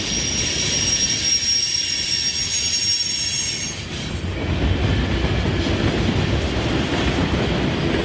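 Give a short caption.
Freight cars of a manifest train rolling over railroad diamond crossings, wheels clattering with a steady low rumble.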